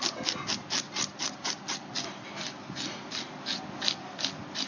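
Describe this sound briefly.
A whole grouper being scaled by hand.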